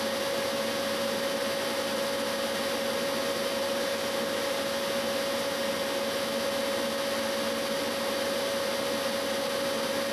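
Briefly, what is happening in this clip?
Steady even hiss with a constant mid-pitched hum, the unchanging background noise of a small workshop room such as a fan or ventilation; no scraping of the sandpaper on the fibre stands out.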